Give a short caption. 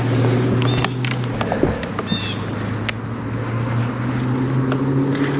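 A boat motor running with a steady low hum.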